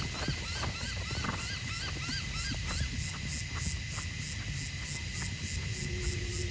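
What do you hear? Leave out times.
A horse's hooves striking the sand arena at the trot.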